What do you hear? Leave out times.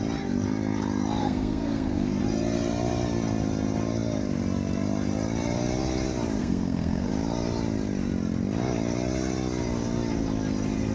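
Single-cylinder motorcycle engine revved up and down again and again under load as the bike is worked out of mud and standing water.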